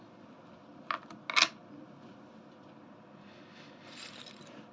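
Casino chips clacking as a blackjack bet is placed: a couple of quick light clicks, then one loud sharp clack about one and a half seconds in.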